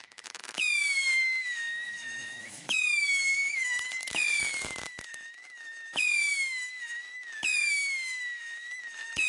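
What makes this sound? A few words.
firework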